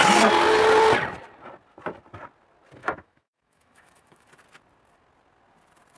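Table saw running with a steady whine as it rips a hardwood board, cutting off about a second in. A few short knocks follow, then faint brushing as glue is spread along the board edges.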